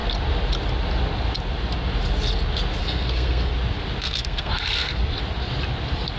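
Steady low rumbling background noise, with a short clatter of scallop shells clicking against each other and the pan about four to four and a half seconds in.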